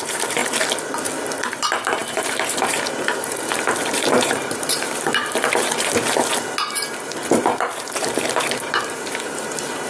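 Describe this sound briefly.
A metal spoon stirring a thick, wet grated-cassava batter in a stainless steel bowl: a steady wet scraping with frequent irregular clinks of the spoon against the bowl.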